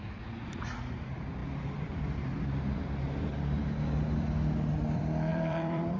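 Motor vehicle engine droning steadily and growing louder, over a low rumble.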